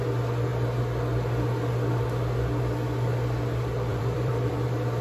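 Steady low hum with an even hiss over it: the constant background noise of a room with a machine running.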